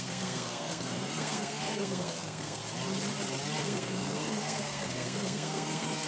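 Two string trimmers running together, cutting through long grass, their engine pitch wavering up and down as the line bogs and frees in the growth.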